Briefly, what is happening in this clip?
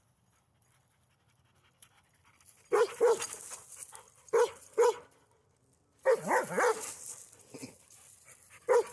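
Weimaraner barking.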